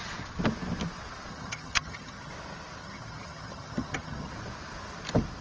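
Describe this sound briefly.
Dull knocks on a plastic fishing kayak's hull and light clicks from handling the rod and reel, over a steady low hiss.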